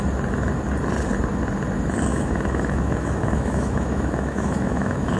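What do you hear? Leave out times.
Young tabby cat purring steadily and continuously.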